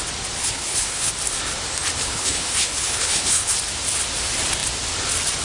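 Gloved hand rubbing and brushing soil off a heavy rusted metal cylinder, a suspected artillery shell: a steady scraping hiss with repeated short strokes.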